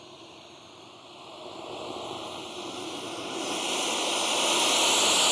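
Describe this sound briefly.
KingTech K70 G4+ model jet turbine running at idle.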